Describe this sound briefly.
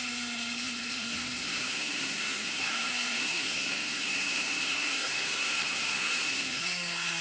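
Pit bike engine at racing revs on a track lap, its pitch climbing and falling through the corners with several sudden drops at the gear changes. Wind rush runs under it.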